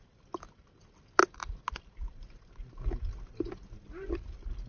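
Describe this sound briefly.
Close-miked eating sounds of a person eating rice by hand.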